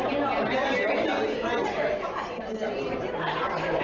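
Indistinct chatter of many people talking at once, with overlapping voices and no single clear speaker.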